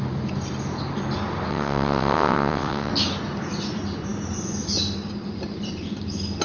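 Close-up chewing and lip-smacking while eating rice by hand, with a few light clicks of fingers against a ceramic plate, over a steady low hum.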